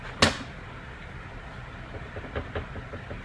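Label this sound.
rubber stamp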